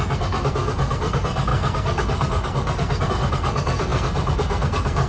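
Detroit Diesel DD15 14.8-litre inline-six diesel cranking on the starter at about 170 rpm without firing, in a steady, even rhythm: an automatic compression test, with the engine set to crank but not start. Heard from inside the truck's cab.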